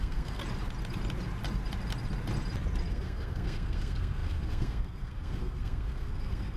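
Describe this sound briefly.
Steady low rumble of a vehicle driving over a dirt road, heard from inside the cab.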